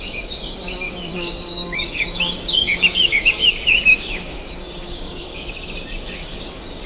Unnamed Road, Slovakia - Mountain Meadow in High Tatras
Mountain meadow in summer. Surrounded by coniferous forest, altitude approx. 1400 meters.